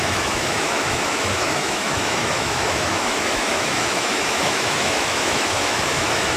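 Steady rushing noise of an electric stand fan's airflow, with a fluttering low rumble like wind on the microphone.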